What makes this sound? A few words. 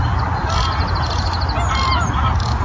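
fishing reel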